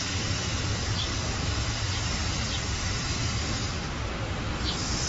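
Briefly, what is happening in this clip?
Steady background hiss with a low rumble, and three faint short clicks of a hand screwdriver turning a screw on a backpack sprayer's engine.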